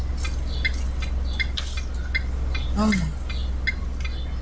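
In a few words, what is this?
turn signal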